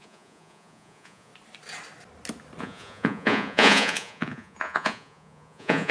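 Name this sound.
hammer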